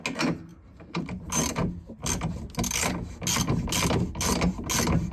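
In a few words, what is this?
ratchet wrench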